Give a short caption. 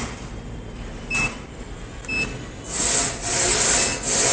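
Keypad on a banding machine's control panel beeping as its buttons are pressed: a series of short beeps, some in quick runs. Earlier there is a stretch of low rumbling noise and a few loud bursts of hiss.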